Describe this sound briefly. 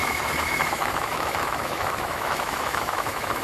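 Hero Xpulse 200 4V's single-cylinder engine running while the bike is ridden, its note strengthening and easing in stretches with the throttle.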